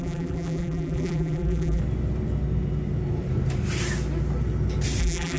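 City bus engine running with a steady low drone, heard from inside the bus. A short hiss of compressed air comes about three and a half seconds in, and a longer one from about four and a half seconds in, as the bus reaches a stop.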